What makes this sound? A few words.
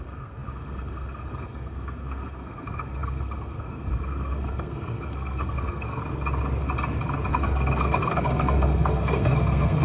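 train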